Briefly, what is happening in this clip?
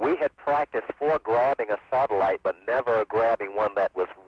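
A man speaking over a narrow, radio-like voice link.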